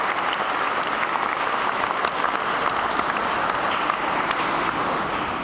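Audience applauding steadily, a dense patter of many hands clapping, for a graduate crossing the stage to collect a degree. The applause begins to die away near the end.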